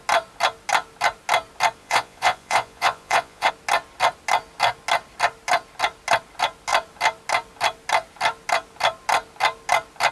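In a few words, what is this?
ticking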